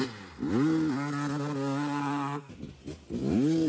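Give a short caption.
Sherco two-stroke enduro motorcycle ridden hard through sand corners, its engine revving up and down several times with quick rising blips.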